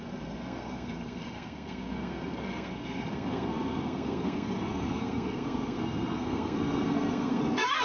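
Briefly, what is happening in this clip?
Ashok Leyland truck's diesel engine running as the loaded truck works around a hairpin bend, getting steadily louder as it comes closer.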